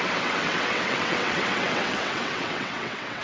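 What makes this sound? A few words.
foam cannon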